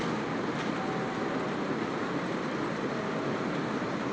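A loud, steady rushing noise that cuts off abruptly near the end.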